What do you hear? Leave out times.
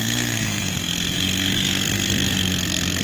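Small Chinese motorcycle engine revving up and held at high revs under heavy load, straining to pull a heavily loaded cart.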